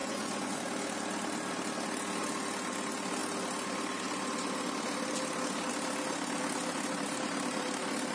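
Tractor's diesel engine running at a steady pace while driving, heard close up from the driver's seat: an even drone that holds its pitch throughout.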